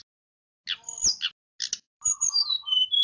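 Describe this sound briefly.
Male hill blue flycatcher (tledekan gunung) singing: bursts of rapid, high whistled warbling phrases with short pauses between them.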